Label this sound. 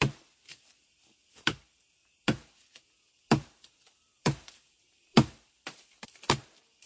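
chopping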